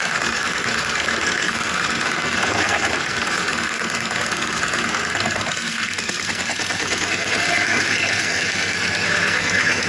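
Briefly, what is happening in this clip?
Metal-turning lathe running.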